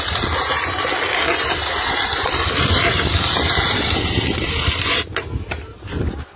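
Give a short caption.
Hand-cranked cast-iron mill grinding freshly roasted coffee beans.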